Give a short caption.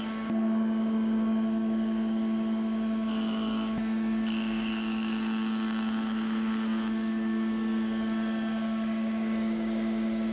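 Small spindle moulder running with a steady hum, its cutter biting into an oak frame piece to cut a stopped rebate.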